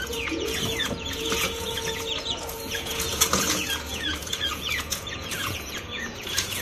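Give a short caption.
Grey francolins chirping.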